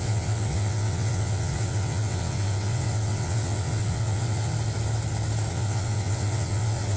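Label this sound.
race car engine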